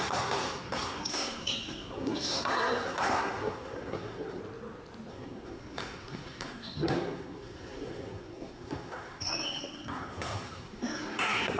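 Table tennis ball clicking off bats and the table in a large sports hall. There are scattered clicks between points, then a faster run of ball hits from about eleven and a half seconds in as a rally gets going.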